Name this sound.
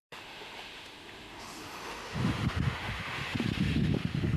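water splashing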